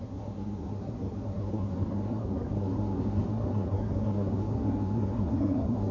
Rue Antoine Deville, Toulouse, France - Drone AIR C 02
air-conditioning, car, street